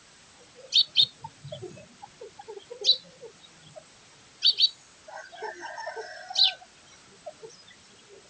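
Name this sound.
francolin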